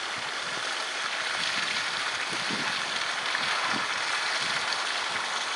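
Steady rushing outdoor background noise, with a few faint low bumps.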